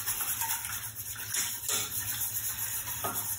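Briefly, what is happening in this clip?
A spoon stirring a sauce in a pot on the stove: soft scraping with a few scattered light clinks of the spoon against the pot, over a low steady hum.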